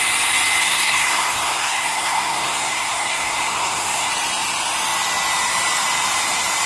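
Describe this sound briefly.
Nova NHP-8100 1200 W foldable hair dryer running steadily.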